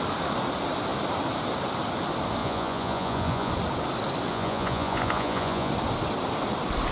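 Steady, even outdoor hiss of lakeshore ambience with no voice. There is a faint short high beep about four seconds in and a few light ticks about five seconds in.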